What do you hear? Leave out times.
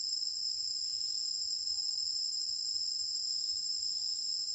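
A loud, steady, high-pitched insect drone in two shrill bands.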